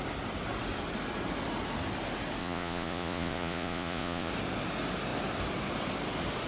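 Steady rushing of a multi-tiered alpine waterfall, water pouring down rock ledges into a boulder-strewn stream.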